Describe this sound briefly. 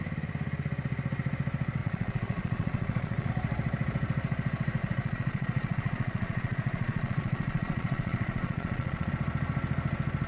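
Honda GX160 5.5 hp single-cylinder engine running steadily, belt-driving an air blower used to aerate live seafood.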